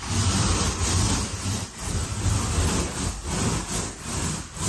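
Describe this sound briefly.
Paint roller rolling paint onto a wall in repeated up-and-down strokes: a faint, soft rubbing hiss that swells and fades with each stroke.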